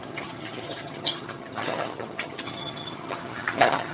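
Steady low hum with scattered clicks and rustles, then a sharp knock near the end as the shop's glass front door is pushed open.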